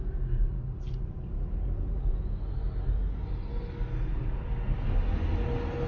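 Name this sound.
car interior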